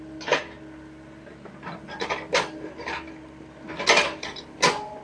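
SDLG mini excavator digging: a series of irregular sharp metallic clanks and knocks from the bucket and arm working through soil and stones, over the steady low note of the running engine.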